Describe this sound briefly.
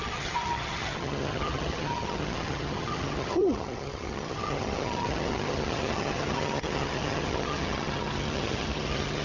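Steady outdoor rush with wind buffeting the microphone, plus faint short beeps that repeat throughout at two alternating pitches.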